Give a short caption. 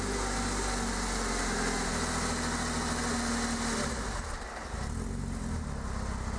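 Porsche Cayman's TPC-built 3.7-litre turbocharged flat-six running on its first start: it idles.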